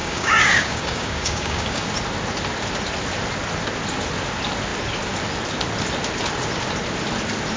Crow-in-distance
Rainy day, a lonely crow sits on a tree and caws. Several calls at a distance. Almost inaudible traffic. Recorded in a Swiss village, 1000 meters above sea level.
field-recording, Singlecrow, lightrain, bird, nature